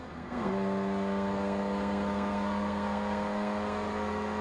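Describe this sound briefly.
Endurance race car's engine heard from inside the cockpit under hard acceleration, its note climbing steadily.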